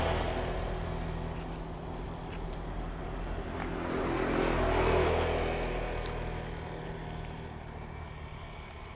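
Road traffic passing: one vehicle is at its loudest at the start and fades away, and a second swells and fades about four and a half seconds in.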